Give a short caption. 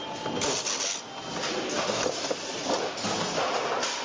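Pneumatic screwdriver running in repeated bursts, backing screws out of a pachinko machine's plastic trim. Its whine falls in pitch several times as it slows. Plastic parts and loose screws clatter and knock throughout.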